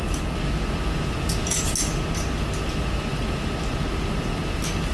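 Room tone: a steady low hum, with a few faint clicks and clinks about one and a half to two seconds in and again near the end.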